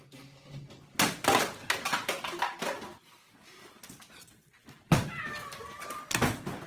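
Young people's voices wailing and crying out in mock despair, with a few loud thumps: one about a second in and two near the end.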